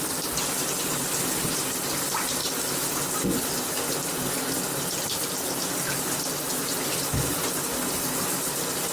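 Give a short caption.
Shower water running steadily, spraying and splashing in a small bathroom.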